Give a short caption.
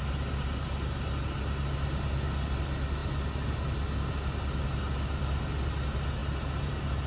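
Helicopter in flight heard from inside the cabin: the rotor and turbine engine make a loud, steady low drone.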